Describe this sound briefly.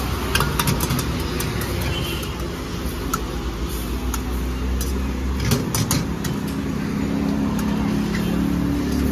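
Road traffic.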